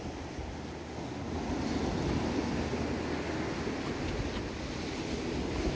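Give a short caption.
Ocean surf washing onto the beach, mixed with wind buffeting the microphone.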